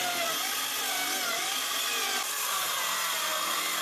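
Cordless circular saw cutting into a wall panel: a steady motor-and-blade whine whose pitch wavers slightly as the blade is loaded.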